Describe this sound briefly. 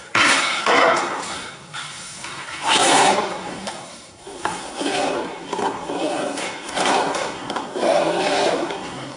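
Pole lathe turning a wooden handle.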